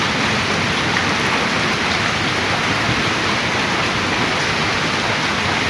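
Steady rain falling, an even hiss that holds level without let-up.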